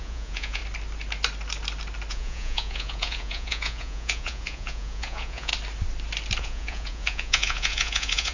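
Typing on a computer keyboard: quiet key clicks in irregular short runs with brief pauses, over a steady low hum.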